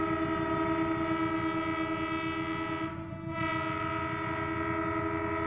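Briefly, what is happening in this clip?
KAI diesel-electric locomotive's air horn sounding the long 'Semboyan 35' signal as it approaches.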